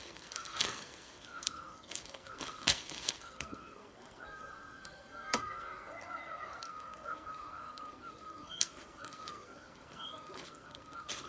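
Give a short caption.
Sharp irregular snaps and cracks of twigs and leafy branches being cut with a sickle, over a small bird's quick, steady run of faint high chirps.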